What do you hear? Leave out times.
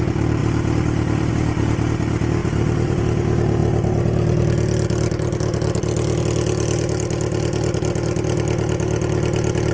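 Kawasaki ZX14R's inline-four engine starting through an Extremeblaster XBST slip-on dual exhaust, right pipe with its baffle removed and left pipe slash-capped over seven disks.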